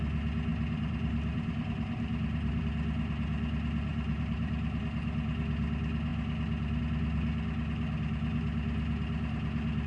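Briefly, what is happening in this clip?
Ford E-350's 7.3 L Power Stroke V8 turbo-diesel, fitted with a Holset HX50 turbo and dual 5-inch exhaust, idling steadily with no revving, still warming up after a cold start.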